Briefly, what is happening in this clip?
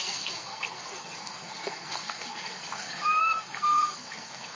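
Dry leaf litter crackling in scattered sharp snaps.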